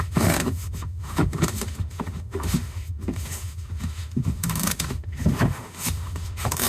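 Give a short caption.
Ratchet wrench clicking in quick runs as screws are run into the plastic undertray and wheel-arch liner, with a steady low hum underneath.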